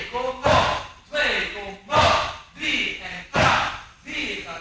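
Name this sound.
pad strikes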